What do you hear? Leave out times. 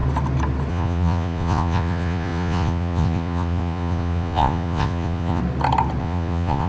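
Scattered small clicks and taps as a screw and hand tools are handled on a workbench while a TV power-supply component is removed, a few louder taps among them, over a steady low hum.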